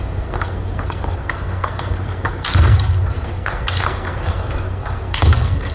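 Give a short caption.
Table tennis balls clicking sharply and irregularly as they are struck and bounce on the tables, with a few louder knocks, over a steady low hum.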